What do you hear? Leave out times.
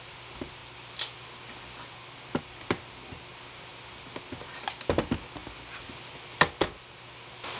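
Scattered small clicks and taps of a precision screwdriver and 3D-printed plastic chassis parts being handled and fitted, a few in quick clusters, over a low steady hum.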